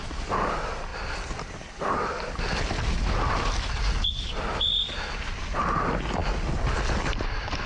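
Downhill mountain bike descending a muddy track at speed, heard from the on-board camera: tyres churning through mud, constant clatter of the bike over bumps and wind rumble on the microphone, with the rider's heavy breathing coming through about once a second. Two short high squeaks come about four seconds in.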